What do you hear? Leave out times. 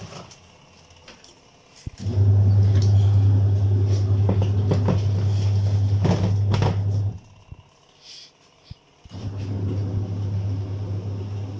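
Mika twin tub washing machine on its wash cycle: the motor hums steadily and the pulsator churns clothes through the water.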